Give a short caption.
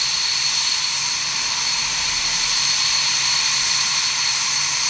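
Fighter jet engines whining at taxi power: an F-16's Pratt & Whitney F100 turbofan with a steady high whine.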